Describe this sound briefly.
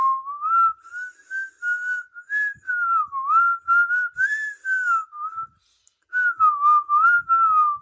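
A person whistling a wandering tune, the pitch gliding smoothly up and down between notes.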